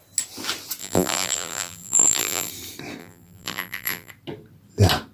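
Metal hand tools clinking and knocking against each other and against an ATV's engine case as a wrench is put to a fitting. There is a bright ringing metal clink about one and a half seconds in and a quick run of small clicks near four seconds.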